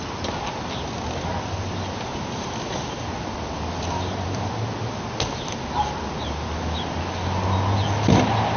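Steady outdoor background noise with a light click a little past halfway and a single sharp knock near the end, the loudest sound, as something is handled at a car being loaded.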